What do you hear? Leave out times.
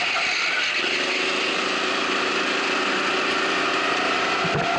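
Race go-kart's motor heard from on board, its pitch rising and falling again and again as it speeds up on the straights and slows into the corners, over steady wind and tyre noise.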